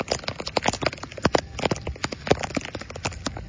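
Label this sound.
rain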